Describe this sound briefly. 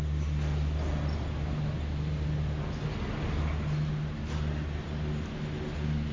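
Aerial gondola cabin of a cable car running into its station, heard from inside: a steady low rumble and hum of the moving cabin and station machinery.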